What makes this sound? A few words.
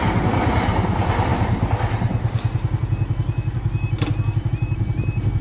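motorcycle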